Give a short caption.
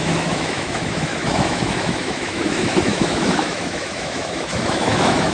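Surf washing onto the beach in repeated swells, with the fainter engine of a jet ski running under it as it tows an inflatable tube.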